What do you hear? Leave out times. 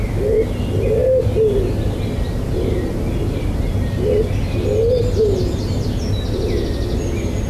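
Dawn chorus.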